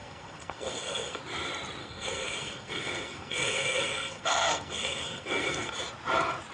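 A person eating with their hands, chewing with breathing and mouth noises in a run of short soft sounds, one louder about four seconds in.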